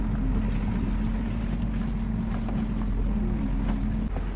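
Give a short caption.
JCB 3DX backhoe loader's diesel engine running steadily under load as the backhoe bucket digs and drags through rock and earth, with scattered knocks of stones.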